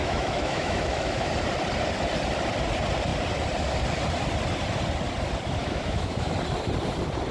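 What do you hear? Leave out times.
Heavy storm surf crashing and churning in a continuous rush, with wind on the microphone.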